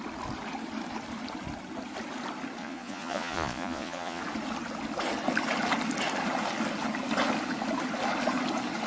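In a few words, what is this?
water splashing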